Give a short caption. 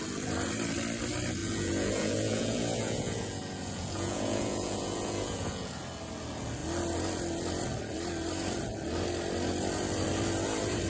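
Dirt bike engine running under way, its pitch climbing and dropping again and again as the throttle is worked and gears change.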